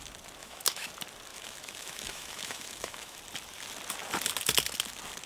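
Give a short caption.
Dry dead branches snapping and crackling as they are broken and gathered by hand: a series of sharp cracks.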